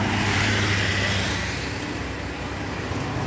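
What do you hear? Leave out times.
Road traffic passing close by: engine hum from a motorcycle and a small truck.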